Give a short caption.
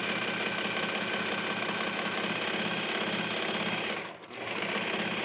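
Brother Pacesetter PS5234 serger running steadily at speed, stitching a four-thread overlock seam through knit fabric while its knife trims the edge.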